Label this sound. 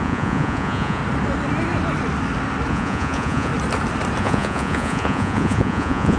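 players shouting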